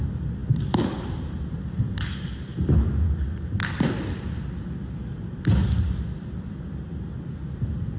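A wushu changquan routine heard on the floor: sharp slaps and swishes at an irregular pace, seven or eight of them, from hands striking feet and body in kicks and from the silk uniform whipping, with dull thumps of feet landing on a carpeted competition mat. The sharp sounds echo briefly in a large hall.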